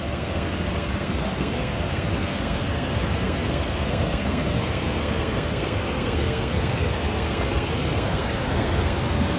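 Steady rushing of a waterfall, a full, even roar of falling water running high with the post-monsoon flow.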